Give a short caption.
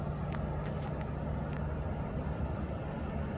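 Ski boat's motor running steadily at speed while towing a water skier, a continuous low engine hum.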